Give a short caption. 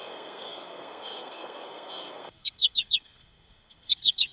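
Songbird calls. First comes a string of short, high, arched chirps over a steady hiss.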